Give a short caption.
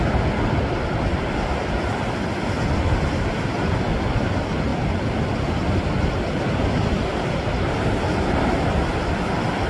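Sea waves washing against shore rocks: a steady wash of surf with a low rumble and no single breaking crash standing out.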